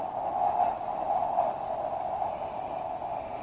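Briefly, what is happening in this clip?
Powerball gyroscopic wrist exerciser's rotor whirring as it spins, a steady hum that slowly fades as the rotor loses speed.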